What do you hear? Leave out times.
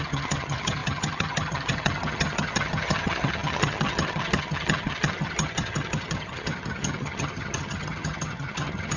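Air-cooled single-cylinder Kohler engine on a Howard Gem rotovator, running at a steady, slow firing beat.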